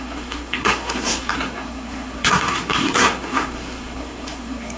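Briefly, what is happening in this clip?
Close-up eating sounds: scattered short crunches and clicks of chewing and chopsticks on a rice bowl.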